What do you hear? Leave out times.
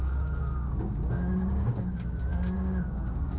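Volvo 940 rally car's engine heard from inside the cabin at full stage pace, revving up hard and dropping back again and again through gear changes and lifts.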